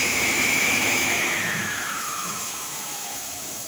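2009 Cummins ISL 8.9-litre six-cylinder diesel engine on a test run, winding down: a high whine falls steadily in pitch over about two seconds as the engine sound fades, leaving a steady hiss.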